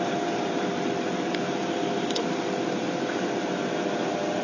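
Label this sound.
hum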